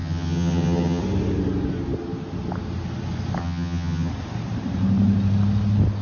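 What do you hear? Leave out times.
Cars and pickup trucks driving slowly past one after another, their engines running.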